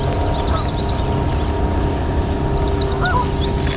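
Small birds chirping in quick twittering bursts, about a second in and again near the end, over a faint low steady hum.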